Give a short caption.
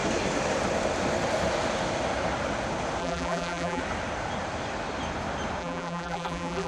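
Low-floor electric trams running along a street tramway with road traffic passing, a steady noisy rumble.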